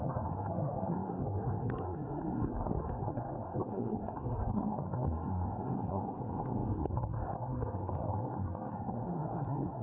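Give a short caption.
Underwater sound picked up through a camera's waterproof housing: a steady, muffled rush and rumble of water with the bubbling of scuba divers' exhaled air.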